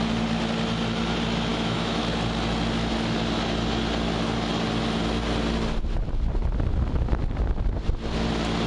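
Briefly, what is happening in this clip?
American Standard heat pump outdoor unit running: its three-blade fan whooshes steadily over a constant electrical hum.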